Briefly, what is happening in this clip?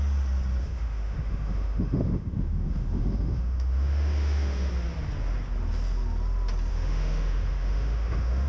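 Volvo L60E wheel loader's diesel engine running and revving as the loader works.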